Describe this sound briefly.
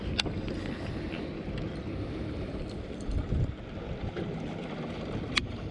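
Wind buffeting the microphone over small waves lapping at a kayak, with a few light clicks from handling a baitcasting reel and lure.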